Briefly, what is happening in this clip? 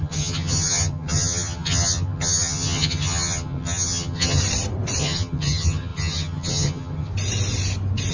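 Aerosol spray-paint can spraying.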